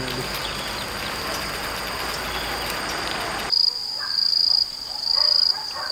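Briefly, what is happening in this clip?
A high-pitched insect buzz.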